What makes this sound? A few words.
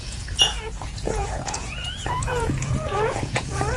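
puppy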